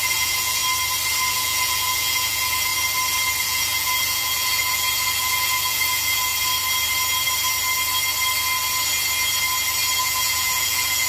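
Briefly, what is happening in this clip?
Brake lathe spinning and turning a Zimmermann brake disc to remove its runout: a steady whine with a clear high tone over a low hum, unchanging in pitch and level.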